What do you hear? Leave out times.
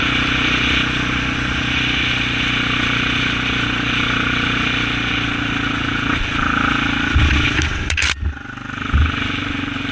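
ATV engine running steadily while being ridden, its note rising and falling slightly with the throttle.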